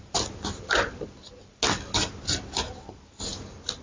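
Deck of tarot cards being shuffled by hand: a faint, irregular series of short card snaps and swishes, about nine in four seconds.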